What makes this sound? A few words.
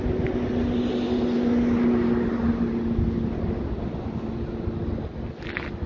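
engine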